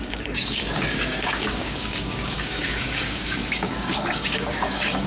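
Water running into a kitchen sink: a steady splashing rush that starts about half a second in.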